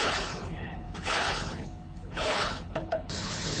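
A long metal hand float swept across wet concrete: three scraping strokes about a second apart, then two sharp clicks near the end.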